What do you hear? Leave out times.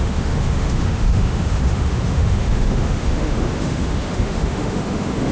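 Steady rain with rolling thunder.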